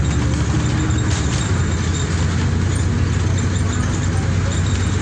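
Bus engine and road noise heard from inside a moving city bus: a steady low rumble with a hiss of tyres and cabin noise.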